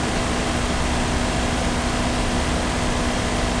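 Steady background hiss with a faint, steady low hum: room tone and microphone noise, with no other event.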